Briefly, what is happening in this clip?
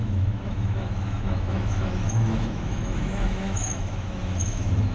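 Turbocharged 13B rotary engine of a Mazda RX8 race car pulling hard.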